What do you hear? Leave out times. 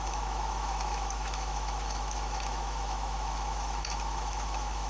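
Two North American beavers feeding on seed and grain, their chewing and crunching heard as rapid, irregular small clicks, over a steady hum from the camera's microphone.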